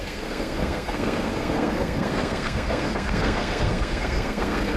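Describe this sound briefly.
Specialized Turbo Levo electric mountain bike riding down a dirt trail.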